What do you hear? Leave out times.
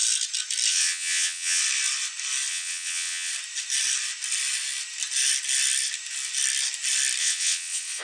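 Turning tool cutting a spinning wood blank on a wood lathe.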